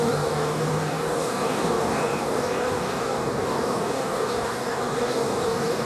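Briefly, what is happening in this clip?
Feral honeybee colony buzzing at its nest entrance, a steady dense hum of many bees flying and crawling around the hole.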